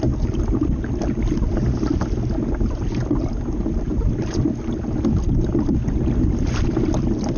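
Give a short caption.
Water splashing and lapping against the hull of a moving fishing kayak in choppy water, with wind rumbling on the microphone. The sound is a steady wash with many short splashes.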